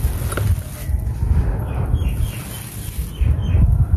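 Gritty red dirt and small stones crumbling and pattering as a handful is let fall through the fingers and hands rake through the loose soil.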